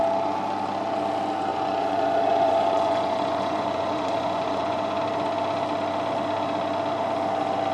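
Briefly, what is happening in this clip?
Flake ice machine running: its Bitzer Type 1 open-drive refrigeration compressor and 750 W single-phase motor, just switched on, run steadily alongside the freezing drum's geared drive, a steady hum with a held tone.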